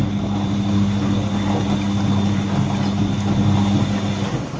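Siemens iQ100 front-loading washing machine turning its drum during the wash cycle: a steady motor hum with tumbling laundry, which stops about four and a half seconds in as the drum comes to rest.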